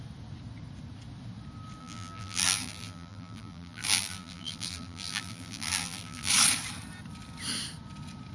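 Dry leaves and pine needles crunching in about five short bursts, the loudest a little before the end, over a steady low rumble. A faint thin whine comes and goes.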